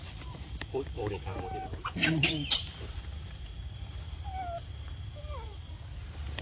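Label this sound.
monkey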